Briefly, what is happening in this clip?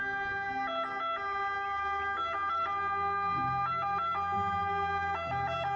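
Italian ambulance siren sounding its two-tone call, switching back and forth between a higher and a lower pitch.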